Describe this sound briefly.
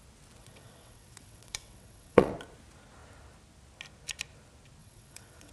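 Small metal clicks and light knocks of parts being handled while the magazine release is fitted into a wooden rifle stock.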